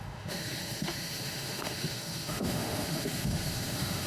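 An Opel van's engine idling, heard from inside the cab, with a few light clicks spread through it.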